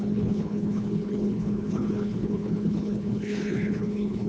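Steady low electrical hum, with a brief soft rustle of yarn being worked on a crochet hook about three and a half seconds in.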